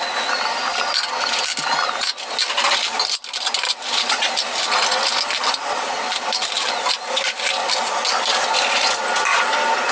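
Lumps of charcoal clinking and rattling as they are picked out of a plastic cup and dropped into an aluminium drink can, in irregular small clicks with some rustling.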